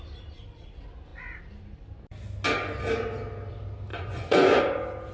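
Rusty antique rifle action set down in a steel channel: a metallic clank about two and a half seconds in, then a louder clank about two seconds later, each ringing out briefly.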